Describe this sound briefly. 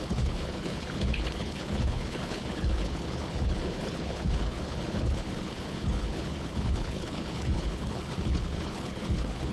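Rain falling steadily: an even hiss with frequent low thuds.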